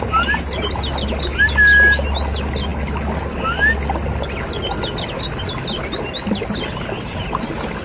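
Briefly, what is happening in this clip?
Kecial kuning (Lombok yellow white-eye) lure recording.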